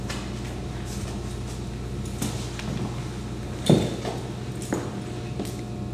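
Steady low hum of room tone with a few faint clicks, and one dull thump about three and a half seconds in.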